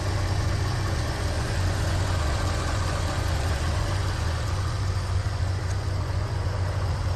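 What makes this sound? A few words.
car engine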